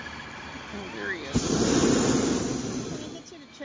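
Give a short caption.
Hot air balloon's propane burner firing in blasts overhead.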